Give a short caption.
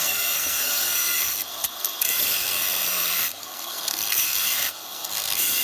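Angle grinder with a thin cut-off wheel cutting slits into the steel rivet heads of a rusty truck frame crossmember, so the heads can be sheared off.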